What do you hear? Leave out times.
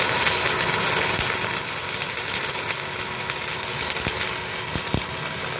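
Stick-welding arc crackling and sizzling steadily as a 4 mm E6013 rod burns on a MultiPro EG 200A-SC DC inverter welder set at 150 amps.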